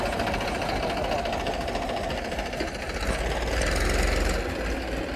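New Holland 3030 tractor's three-cylinder diesel engine running steadily with a diesel knock. It swells louder for about a second, around three seconds in.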